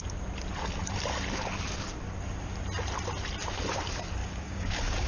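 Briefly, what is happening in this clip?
Baitcasting reel being cranked to retrieve a spoon lure, its winding heard in short spells over a steady background rush.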